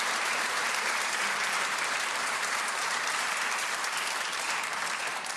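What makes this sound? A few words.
applause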